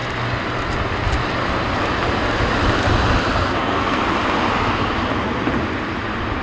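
Wind and traffic on a road during a sandstorm, heard as a steady rushing hiss that swells slightly around the middle.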